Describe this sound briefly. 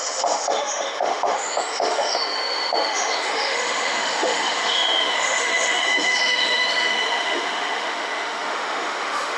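Southeastern Class 375 Electrostar electric multiple unit running slowly alongside the platform.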